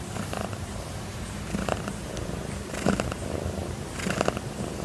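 Domestic cat purring steadily, a low, even rumble, with a few short rustles over it.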